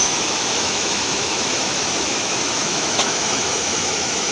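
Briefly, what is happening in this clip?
Shallow rocky stream rushing over stones and small rapids: a steady, even rush of water.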